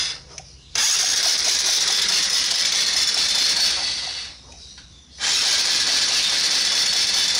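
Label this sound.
motorcycle starter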